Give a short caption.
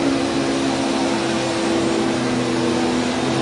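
Upright vacuum cleaner running steadily as it is pushed back and forth across carpet, its motor hum holding an even pitch.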